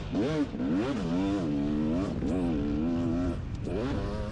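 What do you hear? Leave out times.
KTM 250 two-stroke motocross bike engine revving hard.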